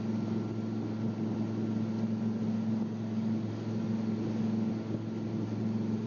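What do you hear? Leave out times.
Engine of an inflatable tender running at steady cruising speed, a constant drone at one pitch over the hiss of water and wind.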